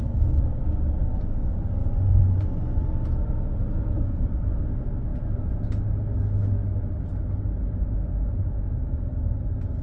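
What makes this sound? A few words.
minibus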